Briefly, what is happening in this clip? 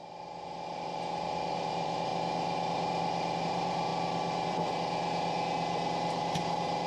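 A small rotary grinder with an abrasive cut-off disc running in bursts on a rusted exhaust joint.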